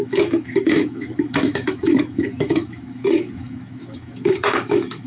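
A German Shepherd licking and gnawing inside an empty plastic peanut butter jar: irregular clacks and knocks of teeth and jar against the plastic, loudest about half a second in and again near the end.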